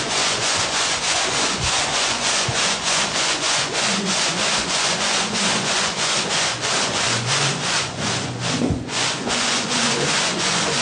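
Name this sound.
rubbing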